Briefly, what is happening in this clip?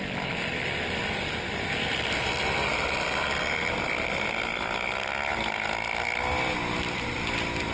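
Pit bike's single-cylinder engine heard from onboard, revving hard and dropping back again and again as the rider shifts and brakes through the corners, over steady rushing noise.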